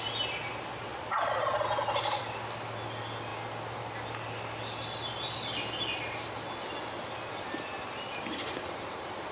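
A wild turkey gobbles once, about a second in: a single rapid, rattling call lasting about a second, the loudest sound here.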